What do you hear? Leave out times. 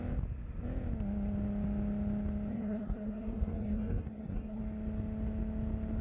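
Alfa Romeo GTV6's 2.5-litre V6 heard close at the exhaust, accelerating hard through the gears.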